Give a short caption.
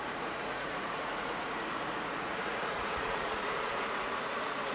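1994 Mercedes-Benz wagon's engine idling steadily and smoothly.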